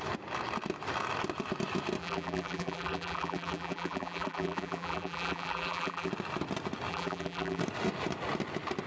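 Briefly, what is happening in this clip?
Kerala temple-festival fireworks (vedikkettu) in full barrage.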